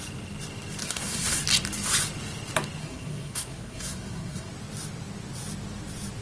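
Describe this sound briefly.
Felt tip of a Stampin' Blends alcohol marker scratching across card stock in short, quick colouring strokes.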